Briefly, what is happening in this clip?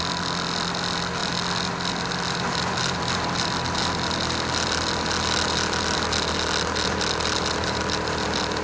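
Rusi Chariot 175 motorcycle tricycle's 175 cc engine running under way, pulling steadily with its note slowly changing as it rides.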